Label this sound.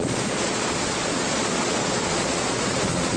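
wind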